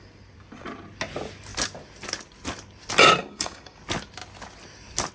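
Stainless steel colander full of cut vegetables lifted and set down, knocking and clanking against the crockery beneath in a quick series of clatters, the loudest about three seconds in.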